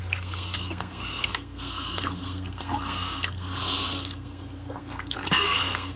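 A mouthful of crispy fried-chicken sandwich being chewed close to the microphone, soft crunchy chewing sounds every second or so, over a faint steady low hum.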